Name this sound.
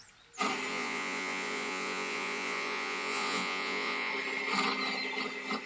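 wood lathe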